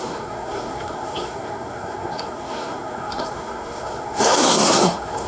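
A person eating curry rice with a spoon: a few faint spoon clicks and quiet chewing, then, about four seconds in, a loud, noisy breath lasting under a second.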